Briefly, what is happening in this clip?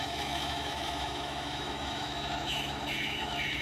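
WEN water-cooled wet grinder running with a steady motor hum while a scissor blade, held in a jig, grinds against the turning stone.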